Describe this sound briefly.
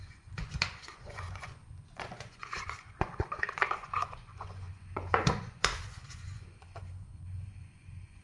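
Paper leaflets and a card being handled, slid out of a small cardboard box and leafed through.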